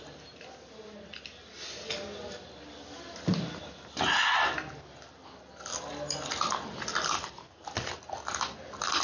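Close-up chewing and biting of chicken pieces by mouth, with small wet smacks and clicks. A sharp tap a little over a third of the way in, followed at once by a short hiss-like sound.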